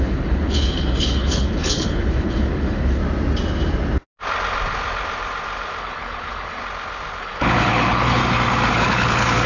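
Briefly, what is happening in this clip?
Vehicle engine idling steadily, heard from inside the cab, with a few brief metallic clinks. After a short break the sound drops lower.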